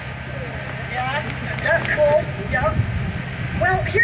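A woman's voice talking over a PA system, in short phrases, with no guitar playing. A steady low hum sits underneath.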